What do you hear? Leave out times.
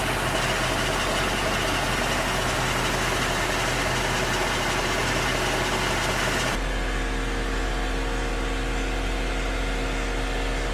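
A 1964 Ford Thunderbird's 390 V8 idling steadily.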